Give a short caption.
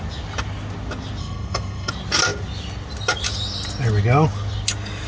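Small clicks and taps of a hand tool and cable fittings as wiring is disconnected from a van's alternator.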